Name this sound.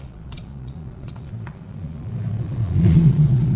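wrench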